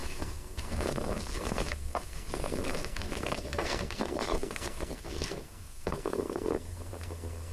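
Cats pawing and nosing at a felt tube toy right by the microphone: irregular rustling, scratching and soft thuds on carpet over a steady low rumble, with a short rough buzzing sound a little after seven seconds in.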